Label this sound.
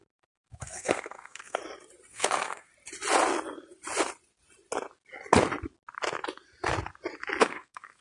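footsteps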